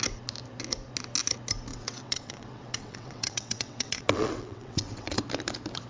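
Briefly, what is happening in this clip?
Hobby knife blade cutting and scraping a plastic model kit part along tape.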